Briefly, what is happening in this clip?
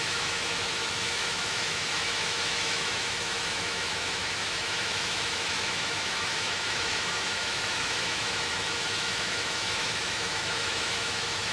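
Steady rush of wind and water with a faint, even engine drone, heard aboard a moving boat.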